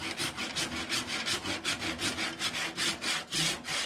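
Hand saw cutting through an oak rafter with quick, even back-and-forth strokes, about five a second.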